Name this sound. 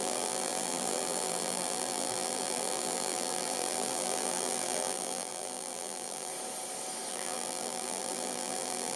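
lathe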